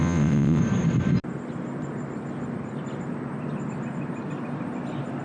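Double-stack freight train cars rolling past on steel rails, clattering with a thin high squeal. This cuts off abruptly about one and a half seconds in to a quiet steady outdoor hiss with faint, repeated insect chirps.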